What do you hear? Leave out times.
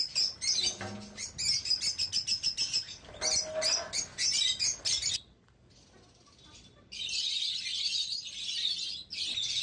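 A flock of peach-faced lovebirds chattering with dense, rapid high-pitched chirps.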